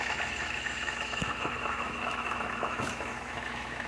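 Breaded chicken thighs sizzling steadily in a pan of coconut-milk sauce, with two light clicks, about a second and a half and three seconds in.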